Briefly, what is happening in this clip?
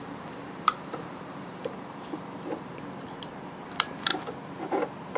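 Scattered light clicks and small knocks from the arm locks and joints of a DJI Ronin SC gimbal, as the locks are released and the arms are swung into position. They sound over a steady low background hiss.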